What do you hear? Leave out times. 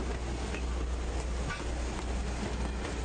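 Strasburg Rail Road passenger coaches rolling past close by behind steam locomotive No. 90, their wheels clicking over the rail joints. The sound fades as the train draws away.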